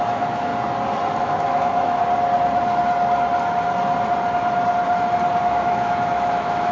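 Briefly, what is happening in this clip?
O gauge model diesel locomotive set (MTH Rio Grande F-units with smoke units) running on the track.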